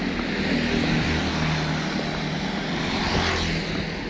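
Road traffic: a small motorcycle engine running as it rides off, with a steady hum and a broad swell of passing noise about three and a half seconds in.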